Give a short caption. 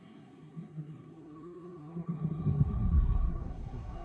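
Electric motor and propeller of a Volantex Ranger 757-4 RC plane in flight, a buzzing whine whose pitch steps up and down with the throttle.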